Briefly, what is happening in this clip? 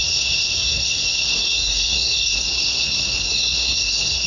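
Dense night chorus of crickets and other insects.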